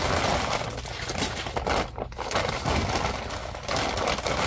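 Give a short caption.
Plastic mailer bag and plastic wrapping crinkling and rustling as they are handled and rummaged through, with many sharp crackles throughout.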